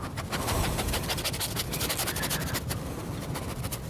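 Paintbrush scrubbing paint onto a stretched canvas: a faint run of quick, scratchy strokes, several a second, that stops about three seconds in.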